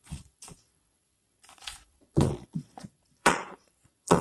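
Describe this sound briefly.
Hands handling a PU leather notebook and its pens: scattered rubs, scrapes and clicks.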